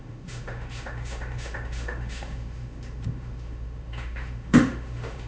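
Small clicks and rustles of supplies being handled on a wooden cabinet top, then a single sharp knock about five seconds in as a cabinet drawer is shut, over a low steady hum.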